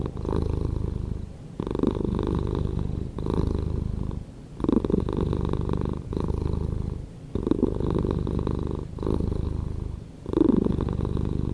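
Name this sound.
cat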